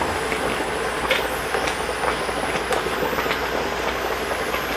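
Steady hiss of a stew simmering in a steel pot on an induction cooktop, with a faint high whine that wavers in pitch and a few light clicks of a spoon against the pot.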